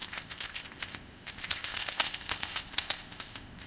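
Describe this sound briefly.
A gerbil gnawing along the edge of a paper envelope, its teeth tearing the paper in quick rasping nibbles.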